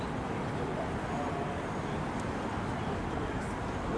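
Steady traffic noise of a busy city street, a dense even rumble, with faint voices in the background.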